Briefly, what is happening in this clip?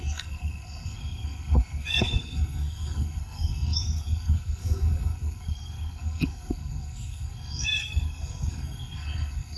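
Forest ambience: a steady high insect drone with short bird chirps repeating throughout, over a low rumble.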